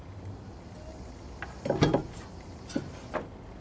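Knocks and clatter of an old metal fan being handled and set down on a wooden deck bench, loudest about two seconds in, with two lighter knocks a second later, over a low steady hum.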